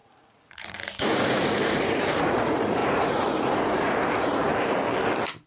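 Handheld gas torch lit with a few small clicks and then a sharp click of its igniter about a second in, followed by the steady hiss of the flame for about four seconds until it is shut off suddenly.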